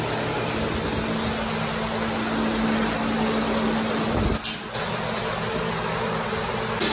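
Steady low mechanical hum over background noise, broken by a short thump about four seconds in.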